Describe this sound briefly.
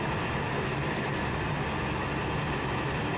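JR West 207 series 1000 subseries electric train with Toshiba GTO-VVVF traction equipment, running at steady speed. There is continuous rolling noise with a faint steady whine, and a few sharp clicks from the wheels over the rail.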